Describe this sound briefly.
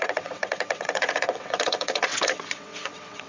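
Hot tip of a plastic welding iron scraping and ticking over a polyethylene water tank as melted plastic is worked over the repair.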